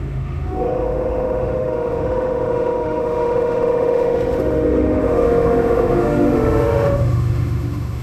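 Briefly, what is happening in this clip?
Nathan Airchime K5HL five-chime locomotive horn sounding a grade-crossing signal.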